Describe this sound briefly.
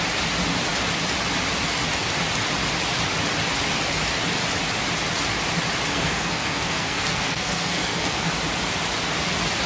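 Steady rain falling in an even hiss, with a few sharper drop ticks now and then.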